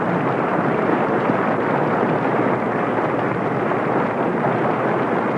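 Studio audience applause, a steady even clatter of many hands clapping, on a band-limited old radio transcription.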